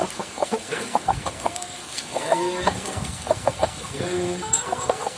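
Chicken clucking: a run of short clucks, with a few longer calls around the middle.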